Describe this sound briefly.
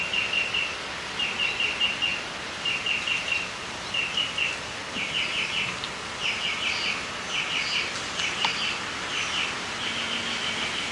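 Outdoor ambience with a high rhythmic chirping.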